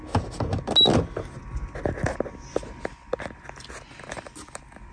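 Handling noise from a handheld ECU tuner in a car cabin: scattered clicks and rustles of hands and device, with one short high beep and knock about a second in.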